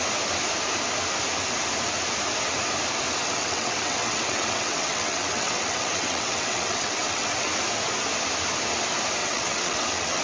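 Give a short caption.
Steady heavy rain: a dense, even hiss that holds the same level throughout.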